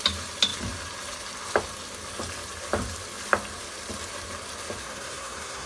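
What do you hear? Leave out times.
Chicken curry cooking in a pot with a steady sizzling hiss, while a wooden spatula stirs it, knocking sharply against the pot a dozen or so times at irregular moments.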